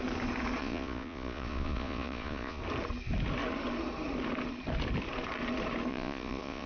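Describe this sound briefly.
Mountain bike rolling over a gravel and rock trail: steady tyre and trail noise with the bike rattling, sharp knocks now and then as it hits rocks, and some wind on the microphone.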